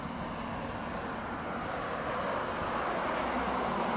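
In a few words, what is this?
siren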